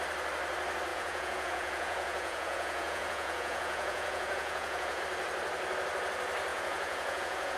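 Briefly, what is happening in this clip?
Honda DN-01's 680 cc V-twin engine idling steadily, with no revving.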